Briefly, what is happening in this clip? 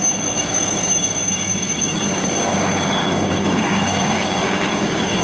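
Aérospatiale SA 315B Lama helicopter's Turbomeca Artouste IIIB1 turboshaft running with a steady high-pitched turbine whine over broad rotor noise as it hovers low and comes down to land.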